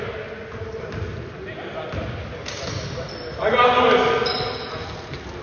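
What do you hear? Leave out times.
Basketball game sounds echoing in a gym: a ball bouncing on the hardwood floor, short high sneaker squeaks and players calling out.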